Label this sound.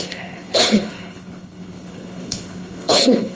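cough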